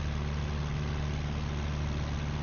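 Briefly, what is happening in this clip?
Cub light aircraft's piston engine and propeller running at takeoff and climb power, a steady loud drone heard from inside the cockpit.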